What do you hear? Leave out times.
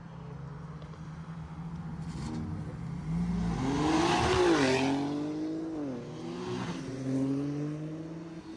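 Car engines revved hard as cars accelerate away in turn, the pitch climbing and dropping back several times as they rev and shift.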